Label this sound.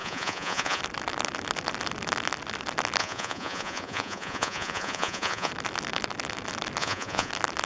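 rain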